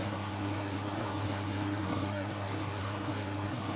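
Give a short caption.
Aircraft ground-support cart running steadily.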